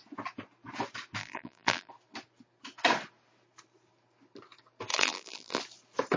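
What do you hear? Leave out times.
Foil-wrapped basketball card packs crinkling and crackling as they are handled, pulled from their hobby box and stacked, in irregular rustles and crackles.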